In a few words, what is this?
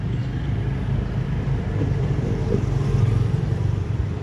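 motor scooter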